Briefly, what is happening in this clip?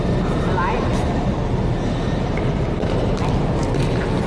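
Steady hum of a large indoor sports hall with faint distant voices, and a few sharp, short knocks.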